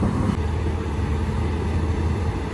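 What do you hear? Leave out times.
Heavy diesel engines of a Hitachi excavator and a stuck dump truck running and revving under load, their low note rising and falling.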